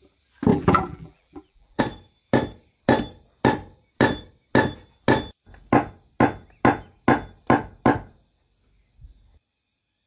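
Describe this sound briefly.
Machete chopping wood.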